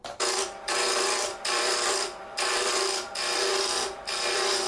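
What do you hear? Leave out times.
Wood lathe running while a turning tool cuts the spinning segmented vase of rosewood, rengas and maple, in two bouts.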